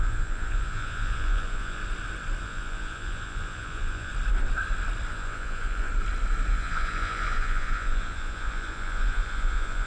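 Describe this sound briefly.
Water lapping and sloshing steadily around a wading angler's legs in the shallows, with wind rumble on the microphone.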